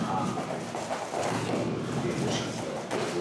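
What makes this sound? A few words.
sparring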